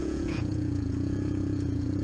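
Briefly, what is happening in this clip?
Dirt bike engine under way, its pitch climbing as it accelerates and dropping back again and again as the rider shifts gears and rolls off the throttle.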